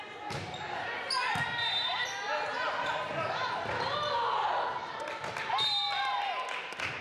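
Indoor volleyball rally: sharp thuds of the ball being played, with players and spectators calling and shouting, echoing in a large gym.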